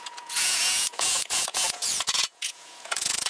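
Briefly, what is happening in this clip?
Cordless drill running in short bursts into pine boards, mixed with ratcheting clicks, with abrupt starts and stops throughout.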